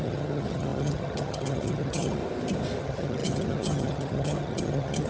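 Scattered light metallic clicks and clinks of steel TH400 transmission parts being handled: a sprag and its toothed race being worked onto the clutch drum, resisting going in.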